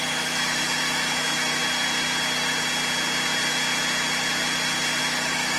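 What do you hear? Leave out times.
Backpack vacuum cleaner running steadily with a motor hum and a thin high whine, its hose held to a tree cavity to suck out a flying squirrel.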